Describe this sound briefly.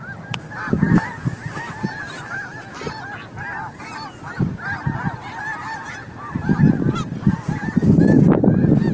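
A flock of snow geese honking together as they take flight.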